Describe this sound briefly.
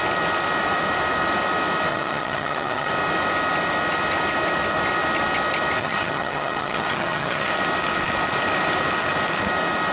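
Stick (MMA) welding arc from a Minleaf ZX7-250 IGBT DC inverter welder set at 140 amps, crackling and sizzling steadily as the electrode burns on rusty scrap steel. A few steady high whining tones run through it, with an occasional sharper crackle.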